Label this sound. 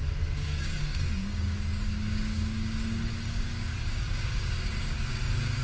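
car engine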